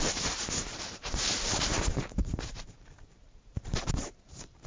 Headphone Mic noise
Noises of a headphone mic being moved around and played with. Recorded from iPhone 11.